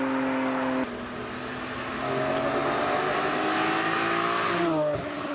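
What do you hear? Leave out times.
BMW E46 M3's S54 straight-six with a Top Speed muffler and added resonator, driven past in several flybys. The exhaust note climbs with the revs and drops back, either at a gear change or as the car passes. It has a deep tone with little rasp.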